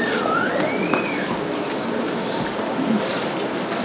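Steady outdoor background noise from an open-air gathering. Near the start a single high, whistle-like bird call sweeps up, dips, then rises and falls, lasting about a second.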